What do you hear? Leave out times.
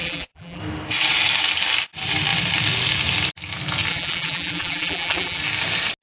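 Dried red chilli, chopped aromatics, green chillies and bay leaf sizzling in hot oil in a steel kadai, the frying of a spice tempering.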